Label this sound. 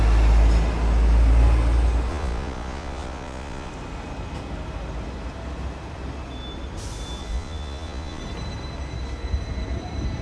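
tram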